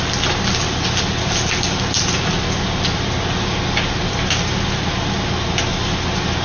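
A knife slicing a jerky meat stick on a cutting board: faint scattered clicks and taps over a steady low room hum.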